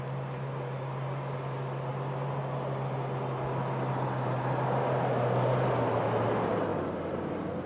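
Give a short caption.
Off-road 4x4 engines running at low speed on a dirt trail.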